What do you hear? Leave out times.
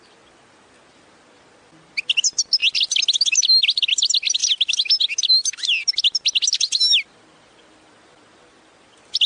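European goldfinch singing in three bouts of rapid, high chirps and trills.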